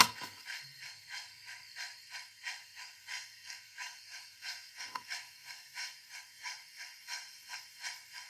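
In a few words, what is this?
model locomotive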